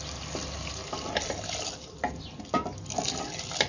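Hot water poured from a steel pot into a pressure cooker of frying chicken and vegetables: a steady splashing pour, then several sharp knocks in the second half.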